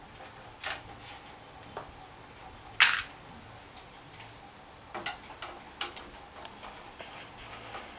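Scattered clicks and clacks of a screwdriver and the plastic covers of a Canon iR3300 photocopier being handled and worked loose. The loudest is a sharp clack with a brief ring about two and a half seconds in, with several lighter clicks around it.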